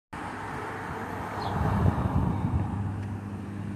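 Street traffic: a motor vehicle passing, its noise swelling about two seconds in and then easing off. The sound cuts out for a moment at the very start.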